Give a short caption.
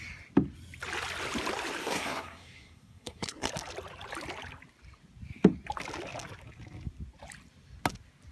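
Kayak being paddled through shallow street floodwater: paddle strokes dipping and splashing.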